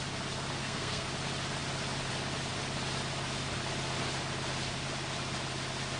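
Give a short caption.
Steady rush of wind and water spray over the steady drone of the tow boat's motor as it pulls a water skier at speed.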